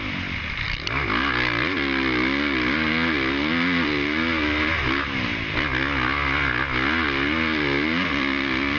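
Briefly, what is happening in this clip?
Motocross dirt bike engine revving up and down repeatedly as the rider works the throttle around the track, heard from the rider's helmet camera.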